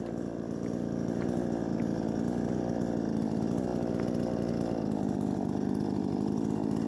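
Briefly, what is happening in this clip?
Chainsaw running steadily as bamboo is cut, a constant droning engine note with no breaks.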